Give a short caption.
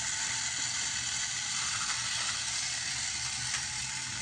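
Several battery-powered Thomas & Friends TrackMaster toy trains running at once on plastic track: a steady whir of small electric motors with the clatter of wheels and cars on the track.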